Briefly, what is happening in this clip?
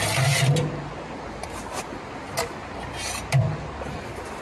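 Knocks, clatters and short scrapes of a small portable wood stove being handled at its front door.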